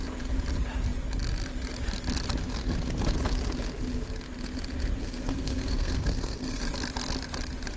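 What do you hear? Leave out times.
Ibis Ripmo mountain bike riding down a dirt trail: tyres rolling over rough ground and the bike rattling, with heavy wind on the microphone and a steady buzzing tone underneath.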